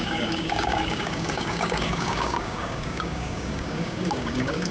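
Palm toddy poured through a plastic tea strainer into a steel tumbler, the liquid splashing and trickling into the cup, with a few light clicks.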